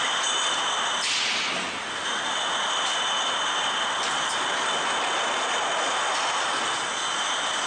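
Glass-bottle depalletizer and its conveyor line running: a loud, steady mechanical din with high ringing tones over it and a few short clicks.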